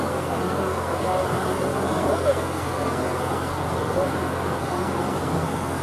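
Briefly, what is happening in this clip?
Steady whirr of large pedestal fans with a constant low hum, and faint indistinct voices underneath.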